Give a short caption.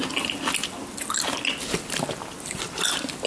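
Eating cheesy poutine (gravy-soaked fries with melted cheese) off a fork: chewing and wet mouth sounds, with many irregular small clicks.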